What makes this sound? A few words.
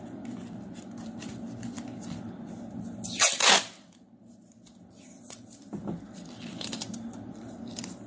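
masking tape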